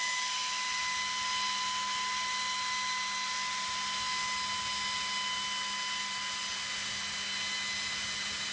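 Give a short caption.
Dell PowerEdge R710 server fan running at full speed, about 9,990 rpm, on a fan controller.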